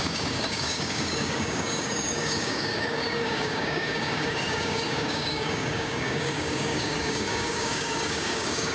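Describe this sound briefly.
Freight train's tank cars and covered hoppers rolling past close by: a steady rumble and rattle of steel wheels on rail, with thin high squeals from the wheels coming and going over it.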